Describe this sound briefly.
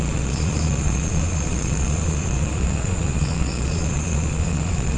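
Evening chorus of crickets and other insects: several steady, unbroken high trills, with a few short chirps now and then, over a low steady rumble.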